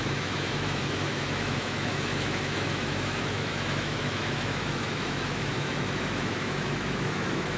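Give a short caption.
Steady running noise of PCB recycling plant machinery: an even, loud rushing sound with a low hum beneath it.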